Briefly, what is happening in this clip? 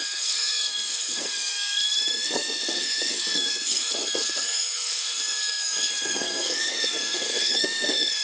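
Handheld electric angle grinder with a gray buffing wheel running at a steady high whine that dips slightly now and then as the wheel is pressed onto a welded metal tube, over repeated bursts of rubbing as it buffs out scratches and weld marks.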